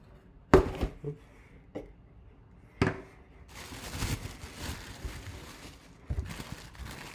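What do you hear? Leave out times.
Cardboard jersey box being handled and opened.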